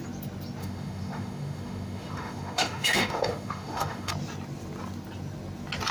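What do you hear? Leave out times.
Spoon clicking and scraping against a plastic tray as snail eggs are scooped up: a few short clicks.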